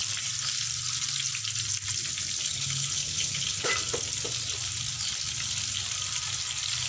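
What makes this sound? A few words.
frying food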